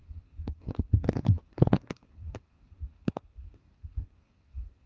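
Irregular low thumps and sharp clicks on a handheld camera's microphone, jostled as the person filming walks.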